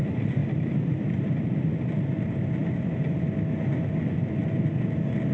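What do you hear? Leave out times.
Boeing 777-300ER's GE90 engines running at takeoff thrust during the initial climb, heard inside the cabin over the wing: a steady low rumble with a faint steady whine.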